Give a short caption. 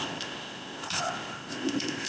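Computer keyboard typing and clicking: scattered sharp clicks.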